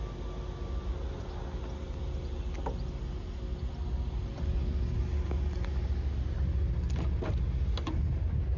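A steady low rumble on the microphone grows louder about four and a half seconds in. A few scattered clicks sit over it, with a sharper knock about seven and a half seconds in.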